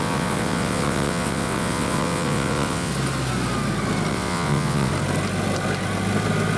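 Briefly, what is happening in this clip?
Four-cylinder Perkins diesel of a Landini tractor running steadily under load while it pulls a rotary tiller through dry soil.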